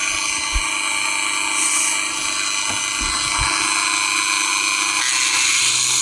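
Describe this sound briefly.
Dremel rotary tool in a drill stand running steadily with a high whine, pushing a 2 mm bit gently through a metal clutch part. There are short hisses of aerosol lubricant spray and a few light clicks.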